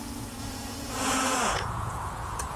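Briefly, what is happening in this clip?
Small quadcopter's electric motors and propellers humming faintly while it comes down to land. The hum swells briefly.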